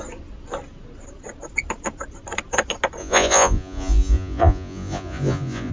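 Handling noise at a wood lathe's headstock: a run of light clicks and taps that quickens about three seconds in, then one sharp knock a second later, as a part is taken off the bare spindle and set down.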